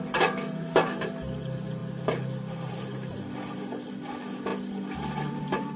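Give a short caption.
Tap water running into a stainless steel sink as peeled potatoes are rinsed.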